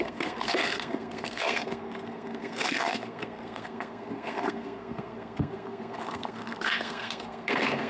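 Small cardboard trading card box being opened and handled: several short rustling, scraping bursts as the flaps are worked and the stack of cards in its paper wrap slides out, with a light click in the middle.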